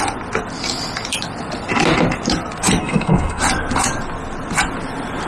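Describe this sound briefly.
Hand carving tools, a knife and a palm gouge, cutting into cottonwood bark: irregular short slicing and scraping strokes, with a few louder, sharper cuts.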